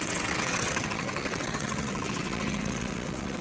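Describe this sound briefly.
A line of motor scooters riding past one after another, their small engines running and revving, with pitch rising and falling as each one goes by.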